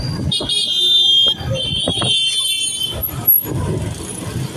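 Busy street traffic heard from a moving vehicle, with a shrill high-pitched tone sounding twice in quick succession in the first half.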